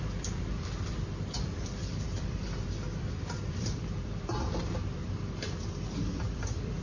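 Hot frying oil in a stainless steel wok crackling with scattered small pops as battered shrimp are lifted out with a slotted spatula. About halfway through comes a single sharp knock of the spatula, with a short metallic ring.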